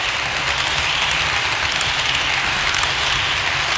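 HO-scale model train running along the track close by: a steady whirring hiss from its motor and wheels on the rails over a low rumble, with faint light clicks.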